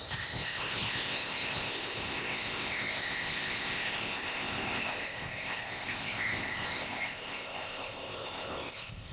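Electric angle grinder running against a ceramic floor tile with a steady, high-pitched grinding whine. Its pitch drops near the end as the disc comes off the tile.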